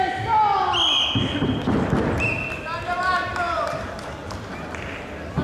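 Several men shouting loudly in a large hall, with voices overlapping and rising and falling in pitch, and a dull thump about one and a half seconds in.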